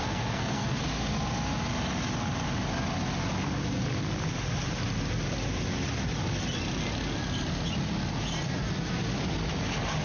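Truck and SUV engines running steadily as the vehicles crawl through shallow muddy water.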